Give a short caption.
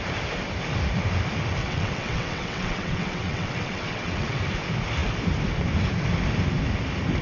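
Wind buffeting the microphone over the steady rush of water from a motorboat under way through choppy water, its wake churning alongside.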